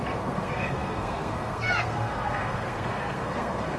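Open-air ambience: a steady low background hum with faint distant voices and a few short, high arched calls, the clearest about two seconds in.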